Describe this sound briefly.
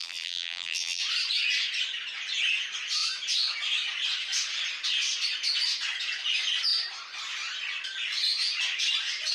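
A flock of budgerigars chattering without pause, many short overlapping warbling calls at once.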